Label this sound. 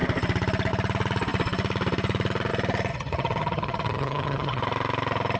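minibike engine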